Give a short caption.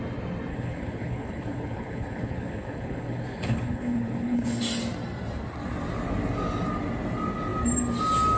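Front-loader garbage truck's diesel engine idling.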